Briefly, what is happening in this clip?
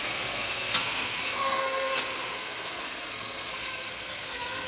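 Metal lathe running, turning a stud bar: a steady mechanical hum and rattle.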